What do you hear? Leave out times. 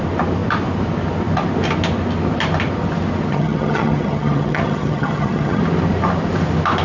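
Irregular small clicks and ticks from hand work at an electric instant water heater's terminal block as the power wires are fastened and the terminal screws tightened.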